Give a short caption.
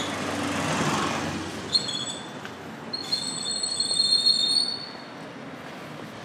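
A vehicle passes close by.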